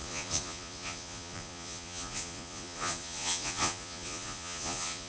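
Puppies' paws and claws tapping and scuffling on wooden decking: irregular light taps and knocks, with a few sharper ones near the start and again about two and a half to three and a half seconds in.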